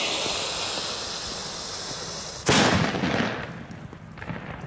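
Lit fuse of a Weco cube-shaped Kanonenschlag banger hissing and fading, then one sharp, loud bang about two and a half seconds in that echoes briefly.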